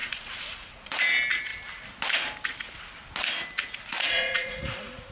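Four rifle shots about a second apart. The steel plate targets clang and ring after the first and last hits.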